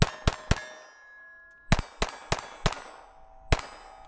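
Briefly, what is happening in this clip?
Taurus TX22 .22 LR pistol firing about a dozen shots at an uneven pace, several in quick strings, with steel targets ringing with a clear, held tone after the hits.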